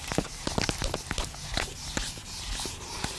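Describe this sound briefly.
Whiteboard eraser rubbing and scrubbing across a whiteboard, wiping off a marker drawing.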